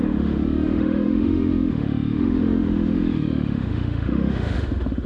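Dirt bike engine running loud and steady, its pitch shifting a little with the throttle. About four and a half seconds in it drops to a slower, pulsing beat where the single firing strokes come through.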